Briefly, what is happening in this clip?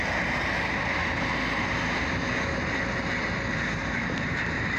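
Freight train passing close by: the diesel engine of a class 661 locomotive (EMD two-stroke V16) running as the locomotive goes past.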